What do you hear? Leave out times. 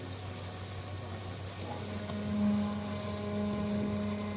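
Electro-hydraulic Orts cargo grab and its crane working under load.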